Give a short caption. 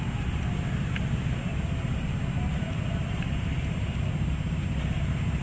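Traffic held at a crossing: a steady rumble of waiting car engines.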